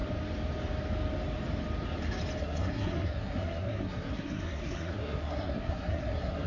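Airport baggage carousel conveyor running: a steady low mechanical rumble with a constant faint whine over it.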